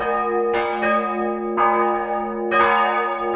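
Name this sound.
church bell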